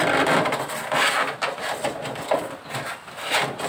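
Hands rubbing and pressing a foil-faced foam heat-insulation pad against the underside of a car bonnet: several separate rustling, scraping strokes.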